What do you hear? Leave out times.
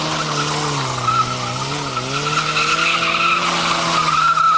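Sport motorcycle engine held at high revs during a burnout, the spinning rear tyre squealing steadily against the pavement. The revs rise and dip again and again.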